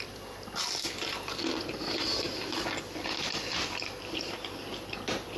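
Close-up eating sounds: a bite into a battered chicken nugget about half a second in, then crunchy chewing with small irregular crackles.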